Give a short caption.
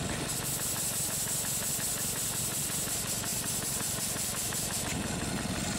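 Quincy 325 two-stage reciprocating air compressor running on a small gasoline engine, pumping: a steady rhythmic chuffing of the pistons under a strong hiss of air blowing out.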